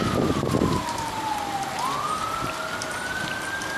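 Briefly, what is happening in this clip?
An emergency vehicle's siren wailing, its single tone slowly rising and falling in pitch.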